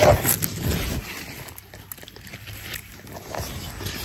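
Rustling and footsteps through long grass and squash vines. The brushing is loudest in the first second, then turns faint with scattered small clicks.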